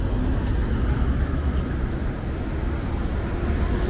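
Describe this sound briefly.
Road traffic on a city avenue.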